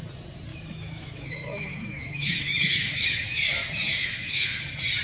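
A young monkey screaming over and over during a fight: shrill, high-pitched cries, faint at first, then loud and repeated about twice a second from a little past the middle.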